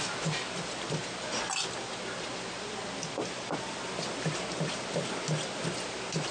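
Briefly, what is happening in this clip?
Chef's knife slicing sea cucumber on a plastic cutting board: a run of dull, irregular knocks as the blade meets the board.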